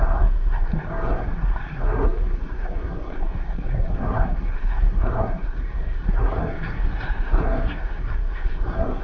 Biliakiemis, Lithuania, the barbed wire
contact microphone on a loop of barbed wire found in a meadow